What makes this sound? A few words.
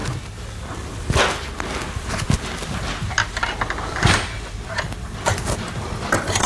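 cordless drill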